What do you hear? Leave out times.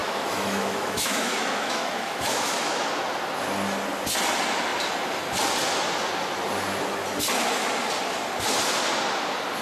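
Transformer radiator panel production line machinery running.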